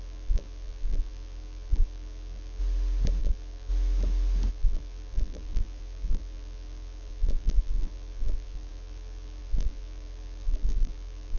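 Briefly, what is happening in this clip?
Loud, steady low electrical hum with faint irregular clicks scattered through it.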